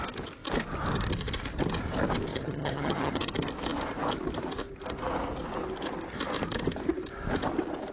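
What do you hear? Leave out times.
Electric mountain bike ridden over a rough, stony trail: tyres crunching on rock and gravel, with a constant clatter and rattle from the bike.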